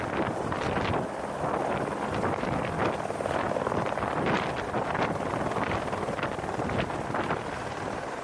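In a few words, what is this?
helicopter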